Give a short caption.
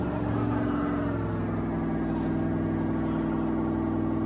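Lifted Dodge Ram pickup's engine held at high revs while the rear tyres spin in a smoking burnout.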